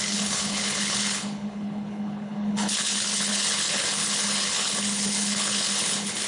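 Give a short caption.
Electric arc welding of a steel transmission mount onto the frame rails: a steady sizzling hiss over a constant low hum.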